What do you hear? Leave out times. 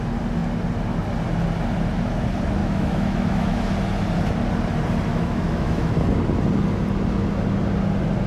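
Deep, steady machinery drone of a large ship's engine, holding one low hum throughout, with wind rumbling on the microphone.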